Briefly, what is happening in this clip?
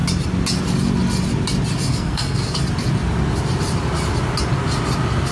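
Metal spatula scraping and clinking against a black steel wok while stirring spice paste in a little oil, with a handful of sharp clinks spread through the stirring. A steady low rumble runs underneath.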